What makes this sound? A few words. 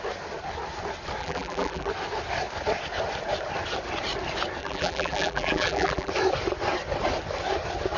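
dogs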